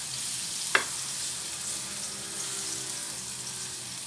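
Minced garlic sizzling steadily in hot oil in a wok while being stirred with a spatula, with a single sharp knock about a second in.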